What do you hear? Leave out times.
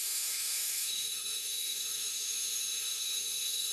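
Rotary wire wheel running against a thin steel rod held in a drill chuck, wire-brushing it clean.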